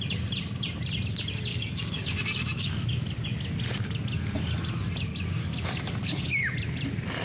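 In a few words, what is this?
animal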